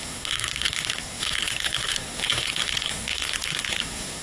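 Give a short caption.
Typing on a custom Lin Triple A tenkeyless keyboard with lubed and filmed Cherry MX Black linear switches in an aluminium plate with foam, capped with GMK Shoko ABS keycaps.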